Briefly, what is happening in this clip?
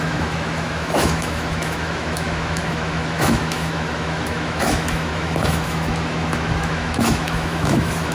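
Utility knife cutting cork wallcovering along a plastic trim guide.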